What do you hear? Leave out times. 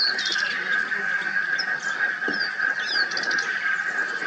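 Birds chirping in short repeated calls over a steady high-pitched drone.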